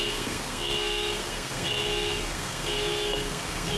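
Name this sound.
car alarm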